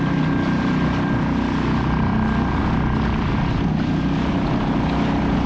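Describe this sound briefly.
Suzuki 2.5 hp four-stroke outboard motor running at a steady speed, pushing a fishing kayak along, with a steady low hum and the rush of water and wind.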